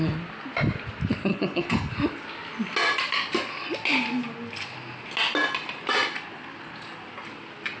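Spoons clinking and scraping against plates and a rice pot during a meal, with a few sharp clinks about two to six seconds in.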